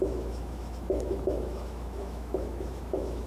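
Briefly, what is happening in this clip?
Marker pen writing on a whiteboard.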